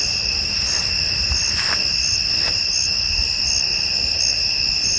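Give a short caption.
Crickets trilling steadily in a night chorus, a constant high-pitched ring, with a few faint clicks or scuffs.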